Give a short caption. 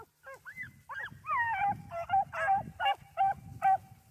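A pack of young beagle hounds giving tongue with short yelps and choppy bays while working a scent line through dry grass.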